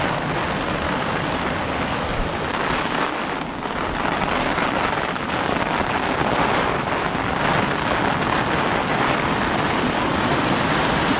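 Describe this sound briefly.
Heavy rain falling steadily, a dense hiss of water.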